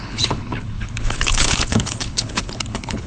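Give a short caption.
A smallmouth bass flopping in a rubber-mesh landing net against the kayak.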